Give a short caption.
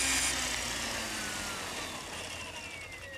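Compass Atom 500 electric RC helicopter's motor and rotor running steadily at hover.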